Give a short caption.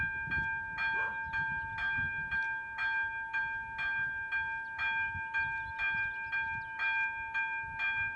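Level-crossing warning bell ringing in a fast, even rhythm over a constant ringing tone. It signals that the crossing has been activated for an approaching train, with the red warning light flashing and the barriers about to lower.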